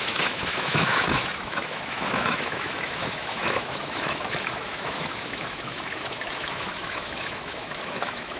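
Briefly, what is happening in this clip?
Steady rush of water from a stream running under the ice of a frozen waterfall.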